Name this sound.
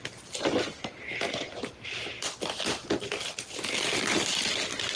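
plastic wrap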